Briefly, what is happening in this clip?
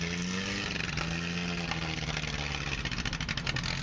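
Lifted pickup truck's engine revving as it drives through mud, its pitch rising and falling several times.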